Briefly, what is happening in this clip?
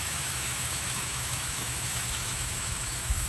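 Insects trilling steadily in the grass, a continuous high-pitched buzz with a faint regular pulse over it. A few faint scrapes and ticks come from dirt being shaken through a wire-mesh sifter over a foothold trap bed.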